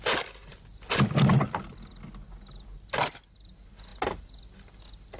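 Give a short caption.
A wooden chest being unlocked and opened: a few clunks and metal clinks from its lock and lid.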